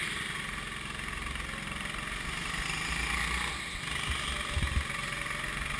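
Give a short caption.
Go-kart engine running steadily, heard from a camera mounted on the kart, with engine speed rising and falling a few times and a steady rush of wind and tyre noise. A few brief thumps stand out.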